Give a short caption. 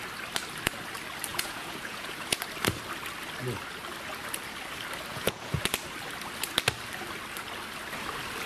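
Rain or sleet falling on the car's roof and windscreen, heard from inside the cabin: a steady hiss with many irregular sharp ticks of single drops.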